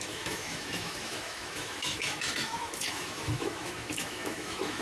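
Chewing and lip smacking from eating by hand. A quick run of sharp, wet mouth smacks comes about two seconds in, followed by scattered single clicks.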